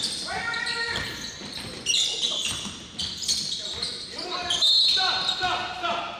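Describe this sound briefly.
Basketball dribbled and bouncing on a hardwood gym floor, with repeated sharp strikes, short high sneaker squeaks and players' voices calling out, all echoing in a large hall.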